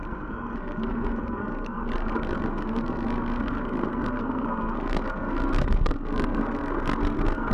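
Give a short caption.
Riding noise of a bicycle picked up by a bike-mounted action camera: a steady rumble and rattle from the tyres, the road and the mount, broken by a few sharp knocks over bumps.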